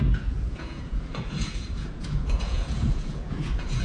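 Scattered light metallic clinks and scraping from hands and tools working on parts of a Chev 350 V8 engine.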